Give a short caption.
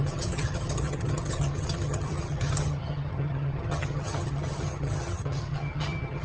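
Wire whisk stirring thick cake batter in a stainless steel bowl, its wires scraping and clicking against the bowl at irregular moments.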